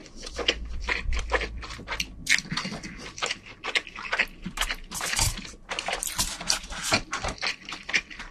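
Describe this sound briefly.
Close-miked eating sounds: wet chewing and mouth clicks over rice, fried egg and Spam.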